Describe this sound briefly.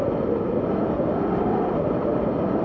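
Howling wind.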